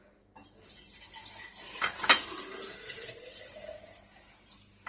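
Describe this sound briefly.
Light clicks and knocks of hands handling a platter of roast chicken while pushing decorative quail-egg skewers into it.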